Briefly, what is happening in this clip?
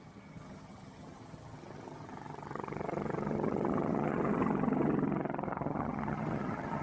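An Mi-24P attack helicopter flies past, with the rapid beat of its main rotor over the hum of its twin turboshaft engines.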